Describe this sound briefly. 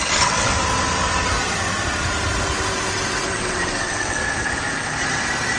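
Mercedes-Benz CLK350's 3.5-litre V6 idling steadily, heard from the open engine bay.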